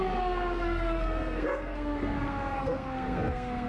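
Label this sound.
siren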